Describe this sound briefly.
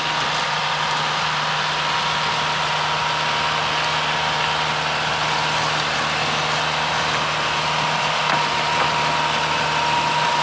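John Deere 5100R diesel tractor running at a steady working speed while driving a rotary tiller, with a steady whine over the engine hum; the sound grows gradually louder as the tractor comes closer.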